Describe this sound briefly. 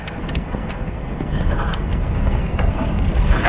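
Mountain bike setting off downhill on a dirt trail.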